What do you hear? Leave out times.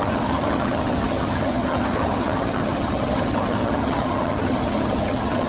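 Small stationary diesel engine running steadily with a rapid knocking beat, driving a concrete mixer whose turning drum churns and rattles a gravel-and-cement mix.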